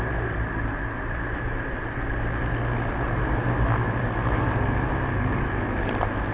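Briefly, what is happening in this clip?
Honeybees buzzing at a hive entrance, the audio slowed down with the slow-motion picture into a steady low drone.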